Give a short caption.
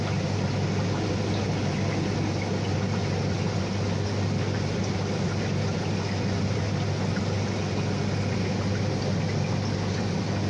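Marine aquarium equipment running: a steady low pump hum under constant running, trickling water.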